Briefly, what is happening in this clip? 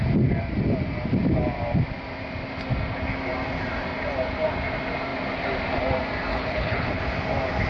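Single-sideband voice audio from the FO-29 satellite downlink on a Yaesu FT-817ND: faint, garbled voices of other stations under hiss and rumble.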